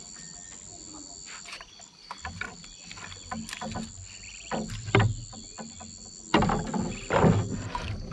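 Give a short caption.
Wooden canoe being handled at the water's edge.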